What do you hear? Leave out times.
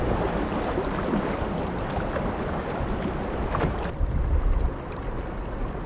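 Rushing river rapid around a canoe as it runs through fast water, with wind buffeting the microphone.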